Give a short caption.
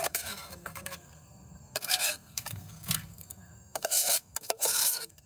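Metal spoon scraping cooked shrimp and sauce out of a small metal camping pot into a steel cup, in a series of short, irregular scrapes of metal on metal.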